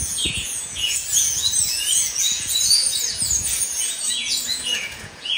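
Many small birds chirping together: a dense chorus of short, quick chirps, many of them falling in pitch, over a low uneven rumble.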